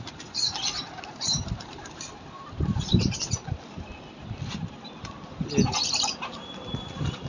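Domestic pigeons' wings flapping in several separate bursts as the birds take off and fly overhead.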